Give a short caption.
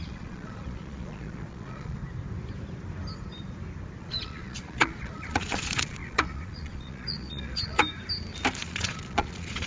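Power wheelchair rolling along a gravel path: a steady low motor hum with scattered crunches and clicks from the tyres on the gravel. Birds chirp in short repeated phrases now and then.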